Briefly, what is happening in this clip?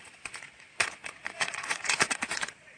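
Scattered light clicks and crackles, a short lull.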